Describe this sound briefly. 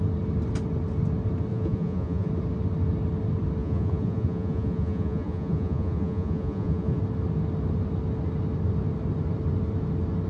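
Cabin noise inside an Embraer ERJ-170 in flight: a steady, even rush of airflow and the jet's GE CF34 turbofan engines, with a constant low hum running through it.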